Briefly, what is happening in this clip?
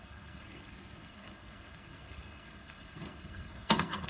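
Eggplant chunks frying in oil in a frying pan, a faint steady sizzle.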